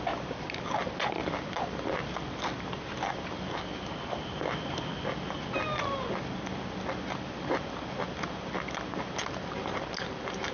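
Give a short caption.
Close-miked crunching and chewing of crispy deep-fried piyaju (lentil and onion fritters) and bites of raw green chilli.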